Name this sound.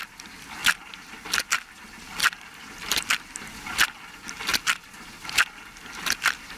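dishwasher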